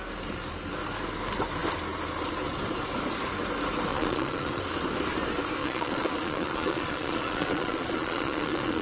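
Motor vehicle running along a potholed street: steady engine and road noise, with a couple of faint knocks about one and a half seconds in.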